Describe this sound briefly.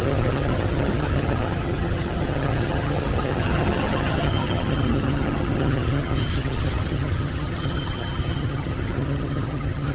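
City street traffic.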